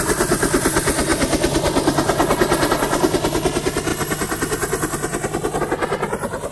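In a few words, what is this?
car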